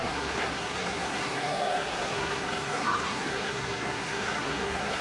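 Hitachi EX120 excavator's diesel engine running steadily under hydraulic load as the machine swings and moves its boom, with a couple of brief higher-pitched whines.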